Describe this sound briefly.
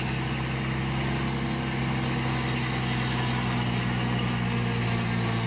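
Engine driving an old circular sawmill, running steadily under the whir of the saw.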